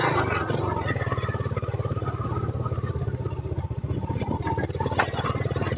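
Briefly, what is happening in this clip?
Small motorcycle engine running steadily as the bike rolls along.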